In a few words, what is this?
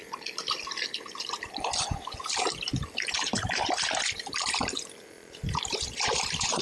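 fish splashing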